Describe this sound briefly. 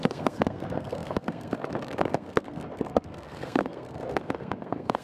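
New Year's fireworks going off all around: a dense, irregular run of firecracker and rocket bangs.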